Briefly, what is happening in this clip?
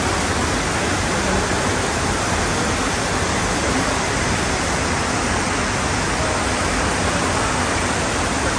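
Steady rushing and splashing of an outdoor ornamental fountain: a row of vertical water jets and water spilling over a cascade wall.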